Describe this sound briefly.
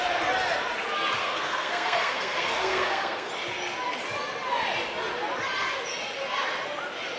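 Basketball dribbled on a hardwood gym floor over steady crowd chatter in a large, echoing gym.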